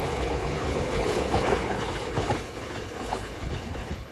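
Hankyu electric train running past along the station platform, with a steady rumble and a clatter of wheels over rail joints. The sound drops away sharply near the end.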